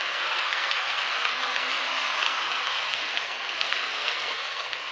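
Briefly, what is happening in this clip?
Model trains running on a layout's track.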